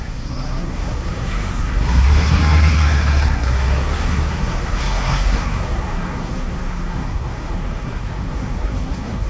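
Street traffic: a motor vehicle passes close by about one and a half seconds in, its engine loudest for a couple of seconds, over a steady low rumble of traffic.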